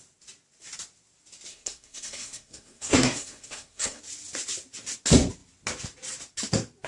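A ferret scampering after a small rubber ball on a tiled floor: a run of scuffles and short knocks, with two louder knocks, one just before the middle and one about three-quarters through.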